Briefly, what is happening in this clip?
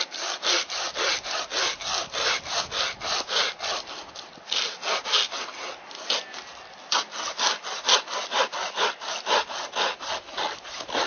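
Fiskars Xtract SW72 fine-toothed folding pull saw cutting through a thin branch by hand.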